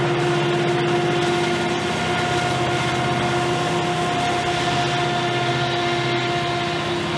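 A set of EMD SD70ACe diesel-electric helper locomotives passing under load, their V16 two-stroke diesels working hard to shove a heavy coal train upgrade. A steady whine runs over the engine sound.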